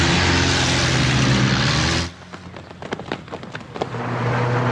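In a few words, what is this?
boat engine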